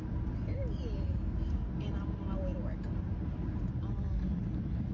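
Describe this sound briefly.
Steady low road and engine rumble inside a moving car's cabin, with a woman's voice talking faintly over it.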